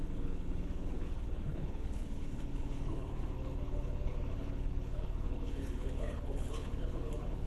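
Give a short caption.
Steady low hum inside a Seibu 301 series resistor-control electric train car.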